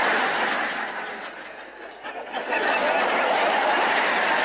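Audience laughing, dying down about two seconds in and then swelling again.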